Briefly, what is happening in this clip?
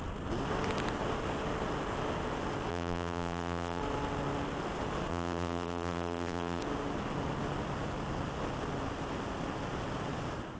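Radio-controlled model Zlin plane in flight, heard from its onboard camera: its engine running under heavy rushing airflow.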